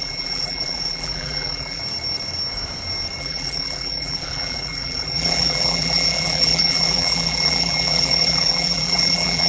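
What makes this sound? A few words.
alarm clock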